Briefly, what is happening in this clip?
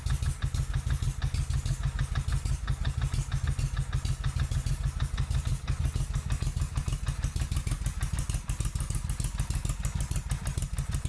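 Motorcycle engine running steadily with rapid, even exhaust pulses, cold and only just started.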